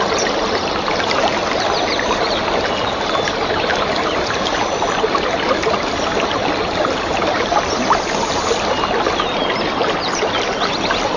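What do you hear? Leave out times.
Steady rush of a waterfall and rocky stream, with scattered small splashes and knocks.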